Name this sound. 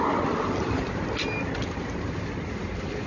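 traffic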